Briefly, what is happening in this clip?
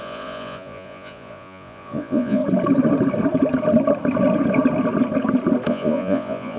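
Scuba diver breathing through a regulator underwater.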